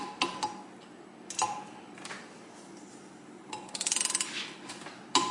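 Metal hand tools clinking against the rear brake disc and its bolts as the disc is fitted to a motorcycle wheel hub. There are several separate sharp clinks, and a short burst of rapid ratchet clicking about four seconds in.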